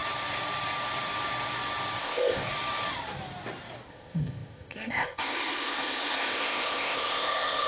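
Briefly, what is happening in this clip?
Handheld hair dryer blowing with a steady whine, switched on and off in four long runs with short breaks between. Its pitch rises as it starts and falls away as it stops.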